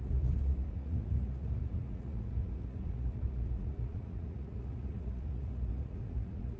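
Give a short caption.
Car road noise and engine hum heard from inside the cabin while driving at a steady speed.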